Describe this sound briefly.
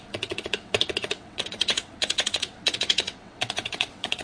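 HHKB Pro2 keyboard with stock Topre switches and stock keycaps being typed on quickly, a dense, even stream of keystrokes.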